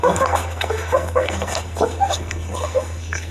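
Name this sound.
puppies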